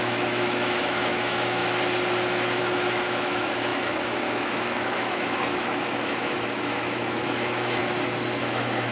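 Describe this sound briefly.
Electric garage door opener raising a sectional garage door: a steady mechanical hum with the even noise of the door travelling up its tracks.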